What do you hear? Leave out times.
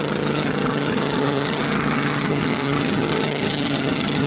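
Car engine held at high revs during a burnout, rear tyres spinning in smoke.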